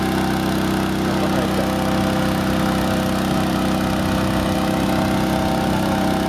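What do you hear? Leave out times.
Portable engine-driven balloon inflator fan running steadily at constant speed, blowing cold air into a hot air balloon envelope during cold inflation.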